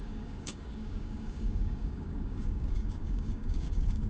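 A car driving on a wet road, heard from inside the cabin: a steady low rumble of engine and tyres with a faint hiss above it. A single short click comes about a second in.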